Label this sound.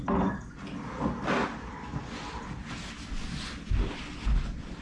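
faucet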